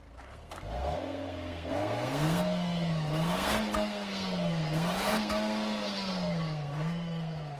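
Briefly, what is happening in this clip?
Nissan Juke Nismo's turbocharged 1.6-litre four-cylinder engine revved at standstill, heard at the exhaust tip.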